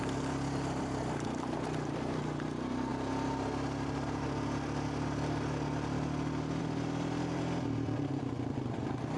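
ATV engine running at a steady, moderate speed while riding over a dirt road.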